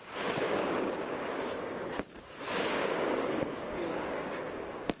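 Home-made fireworks rockets launching one after another: two rushing roars of about two seconds each, the first cut off by a sharp crack about two seconds in, the second ending with another sharp crack near the end.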